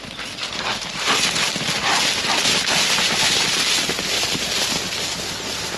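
A herd of yaks galloping past, a dense patter of hoofbeats on grassy ground that grows loudest in the middle as they pass close and then fades as they run off.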